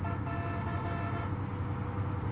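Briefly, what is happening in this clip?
Steady road rumble of a vehicle driving.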